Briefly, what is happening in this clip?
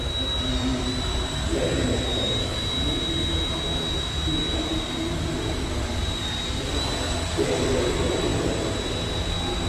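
Eachine E129 micro RC helicopter hovering: a steady high-pitched motor whine that wavers slightly in pitch with the throttle, over a low rotor hum.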